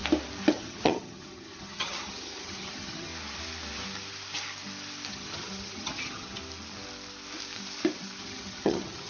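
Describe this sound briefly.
Fried rice sizzling in a hot wok as a metal spatula stirs and breaks up the rice.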